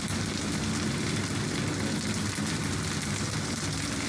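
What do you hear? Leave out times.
Black fried rice with kimchi and seafood sizzling in a frying pan while it is stirred with a spatula.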